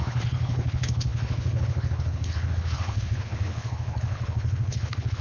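A small engine running steadily with a fast, even low throb, the loudest sound throughout. A few sharp metal clinks of a spatula against the kadai can be heard on top.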